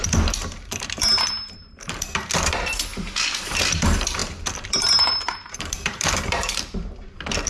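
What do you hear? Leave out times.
Dillon 750 progressive reloading press being cycled stroke after stroke.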